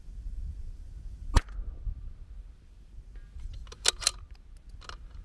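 A single .22 LR rifle shot, a sharp crack with a short ringing tail, about one and a half seconds in. It is followed by a run of sharper, quieter clicks as the bolt is worked for the next round.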